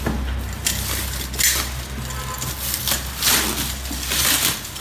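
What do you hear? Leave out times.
Clear plastic shrink wrap being pulled off a cardboard box and crumpled by hand: irregular crinkling and rustling.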